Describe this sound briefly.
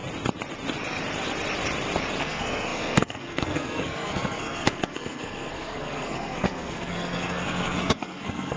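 Fireworks display.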